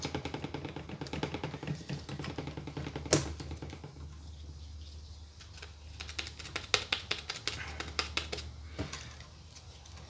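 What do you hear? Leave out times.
Rapid, faint clicking and rattling from small TV speaker units and their plug and wires being handled, in two runs.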